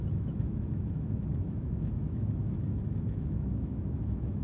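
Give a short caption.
Cabin noise of an Airbus A330-300 with Rolls-Royce Trent 700 engines at takeoff power: a loud, steady low rumble of engines and airflow as the jet lifts off and climbs.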